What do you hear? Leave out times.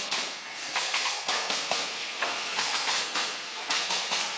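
Pneumatic pallet-assembly table and its compressed-air equipment: repeated short bursts of air hiss coming irregularly over a steady noise, with a few sharp knocks.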